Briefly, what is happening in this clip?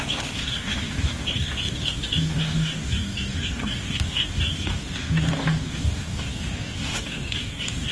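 Water trickling and splashing around hands working a fishing net in shallow paddy water, over a steady chorus of night insects.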